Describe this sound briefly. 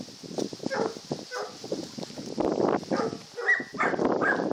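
Setter dogs barking and yelping in quick runs of short, high calls.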